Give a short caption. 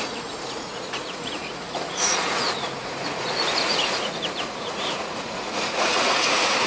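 Road traffic passing on a nearby street, a steady rush that swells and fades as vehicles go by.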